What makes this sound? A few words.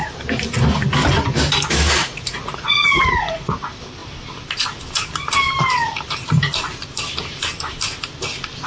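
cat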